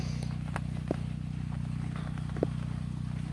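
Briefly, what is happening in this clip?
Light rain outdoors: scattered drips and taps over a steady low hum.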